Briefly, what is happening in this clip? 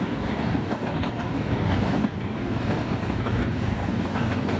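Covered hopper cars of a freight train rolling past, their steel wheels rumbling and clicking steadily on the rails.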